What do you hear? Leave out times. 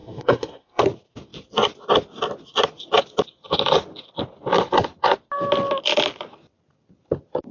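Knife work on whole fish on a wooden cutting board.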